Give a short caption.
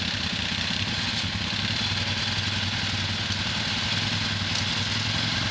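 ATV engines idling steadily.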